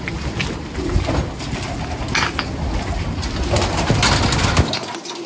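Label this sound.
pigeon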